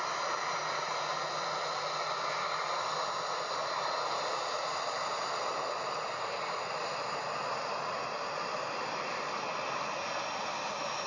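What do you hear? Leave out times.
Cessna 500 Citation's twin Pratt & Whitney JT15D turbofan jet engines running as the jet taxis and starts its take-off roll.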